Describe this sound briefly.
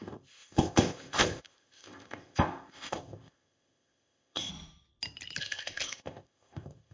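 A kitchen knife chopping vegetables on a plastic cutting board.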